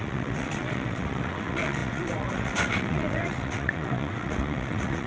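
Strong gusty wind blowing on the microphone with choppy lake waves breaking and splashing against a wooden dock, a steady rushing noise; faint voices call out over it.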